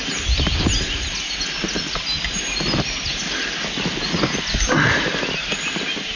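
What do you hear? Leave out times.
Handling noise from hands adjusting an electric boat motor's plastic head unit: scattered knocks and clicks.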